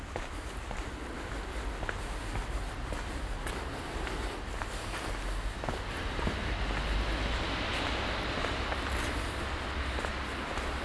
Ascolto il tuo cuore, città. I listen to your heart, city. Several Chapters **SCROLL DOWN FOR ALL RECORDINGS - “La flanerie aux temps du COVID19, un an après”: Soundwalk
“La flanerie aux temps du COVID19, un an après”: Soundwalk
Chapter CLXI of Ascolto il tuo cuore, città. I listen to your heart, city
Wednesday, March 10th, 2021. Same path as 10 March 2020, first recording for Chapter I: “walking in the movida district of San Salvario, Turin the first night of closure by law at 6 p.m.of all the public places due to the epidemic of COVID19.”
Start at 8:58 p.m., end at h. 9:29 p.m. duration of recording 31'31''
The entire path is associated with a synchronized GPS track recorded in the (kml, gpx, kmz) files downloadable here:
Piemonte, Italia, 10 March 2021